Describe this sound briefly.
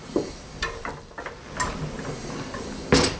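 Hand-turned star-wheel roller press with gear drive running a printing plate under its steel roller: irregular mechanical clicks and clunks from the gears and moving bed.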